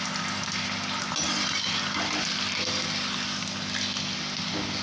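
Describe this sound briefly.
A potato papad sizzling and crackling as it deep-fries in hot oil in a metal kadhai. Scattered clicks and scrapes come from a perforated slotted spoon turning it.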